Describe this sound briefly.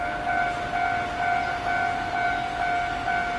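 Steady, high-pitched electric whine or buzz with a slight regular waver, over a low rumble in an electric train's cab.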